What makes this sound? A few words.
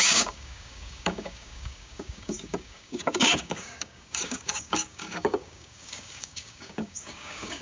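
cordless drill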